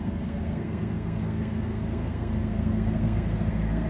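Car engine idling with a steady low hum.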